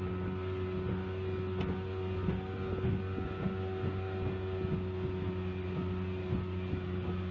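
Mercury 15 hp two-stroke outboard running at steady revs, driving a small aluminium boat along, with irregular knocks as the hull meets the chop.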